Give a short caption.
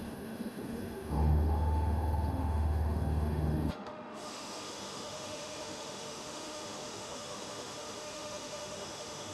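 CNC milling machine running, a face mill cutting out the worn holes in a forklift linkage.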